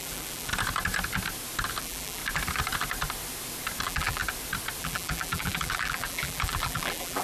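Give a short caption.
Two-handed typing on an ON THE 15 mechanical keyboard with TECSEE Pudding switches and Doys PBT keycaps. Quick runs of key clacks follow one another, with short pauses between them.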